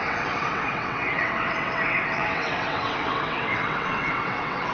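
Steady outdoor nature ambience: an even hiss of noise with a thin, high, steady tone and faint chirps.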